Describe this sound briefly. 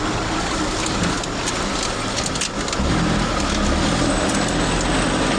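Laden pickup truck's engine labouring in low gear over a rough, rutted dirt track, with the body and load rattling and knocking over the bumps.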